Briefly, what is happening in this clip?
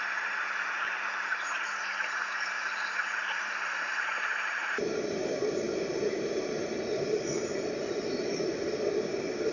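Gas blowtorch flame burning with a steady hiss while it heats a flanged pump body for silver soldering.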